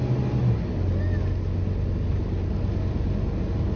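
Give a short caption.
Scania N230UD double-decker bus's five-cylinder diesel engine running under way, heard from inside the saloon as a steady low hum.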